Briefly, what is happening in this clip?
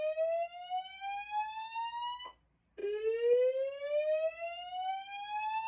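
Notifier DVC voice-evacuation system sounding its slow-whoop fire alert tone through a speaker.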